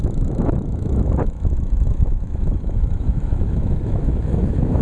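Gas-powered snowblower engine running steadily while throwing snow.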